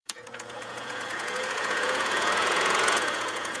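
A small machine running with a rapid, even clatter. It starts with a click just after a moment of silence and slowly grows louder.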